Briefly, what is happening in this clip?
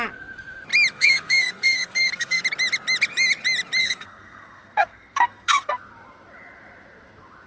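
Bird calls following one another with abrupt cuts between them. First a fast rattling chatter.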